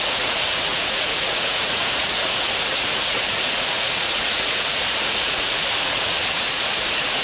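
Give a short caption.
Rain falling steadily on a waterhole: a dense, even hiss that never changes in level.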